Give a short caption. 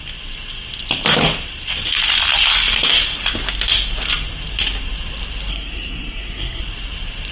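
Beads on a memory wire bracelet clicking and clattering against each other and the loose beads in a plastic bead box.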